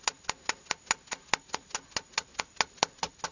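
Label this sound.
grinder spindle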